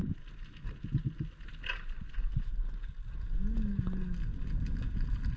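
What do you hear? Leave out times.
Underwater sound through a diver's camera: a steady low rumble of moving water, with scattered sharp clicks and crackles and a faint steady high hum throughout.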